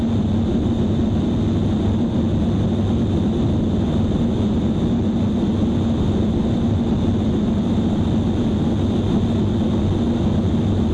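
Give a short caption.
Light propeller airplane's engine running steadily in cruise flight, with wind noise rushing over it.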